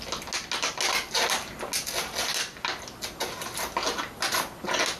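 Close-miked eating sounds: chewing with quick, irregular wet mouth clicks and crackles. Near the end a plastic water bottle crinkles as it is tipped up to drink.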